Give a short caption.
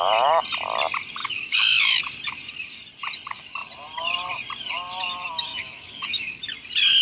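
Seabirds calling at a puffin burrow.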